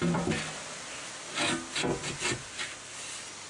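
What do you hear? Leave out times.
Thick steel plate being offered up to a fiberglass boat's ladder mount and shifted into place, scraping and knocking against it in three short bouts.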